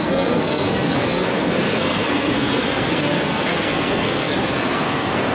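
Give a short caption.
HOm-scale model electric train running along the layout track: a steady rolling and motor noise with a thin high whine.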